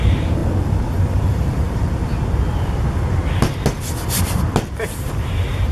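Electric air pump running with a steady low hum as it inflates an inflatable float tube, with a few sharp clicks from handling the valve and tube about three and a half to four and a half seconds in.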